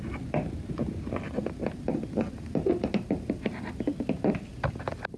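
Plastic toy horse figurines tapped and shuffled across a wooden floor: an irregular run of light clicks and knocks, several a second.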